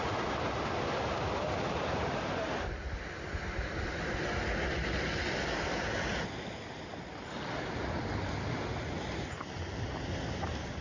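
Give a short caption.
Small waves breaking and washing up a pebble beach, the surf swelling and ebbing.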